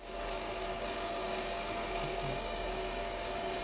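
Steady electrical hum with a few held tones and a high hiss from the running equipment of a laboratory ECR-CVD vacuum system.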